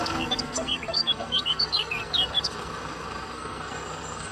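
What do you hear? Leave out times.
A motor-vehicle engine sound runs steadily while birds chirp over it in short rising whistles.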